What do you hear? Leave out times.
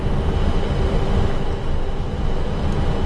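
Airbus A320 cockpit noise while taxiing after landing with the engines at idle: a steady low rumble with a constant multi-tone hum over it and no distinct events.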